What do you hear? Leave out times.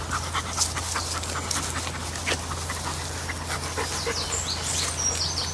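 A dog panting faintly, with scattered small ticks, against a near-silent background.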